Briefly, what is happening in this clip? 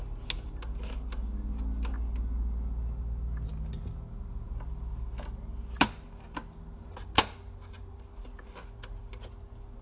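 Plastic snap clips of a Dell Vostro 15 3568 laptop's palmrest and bottom case clicking and popping as the two halves are pried apart by hand, with sharp clicks at uneven intervals over low handling rumble.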